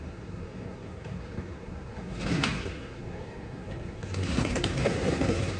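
Heavy, non-stop rain falling steadily, heard from indoors through a window. A brief clatter comes a little before the midpoint, and near the end the sound grows louder as the sliding window is opened.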